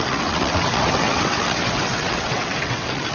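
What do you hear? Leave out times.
Several model electric trains running around a layout at once.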